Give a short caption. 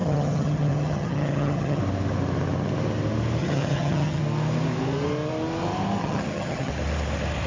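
Several custom hot rods and classic cars driving past one after another, engines accelerating as they pull away, the engine note climbing several times.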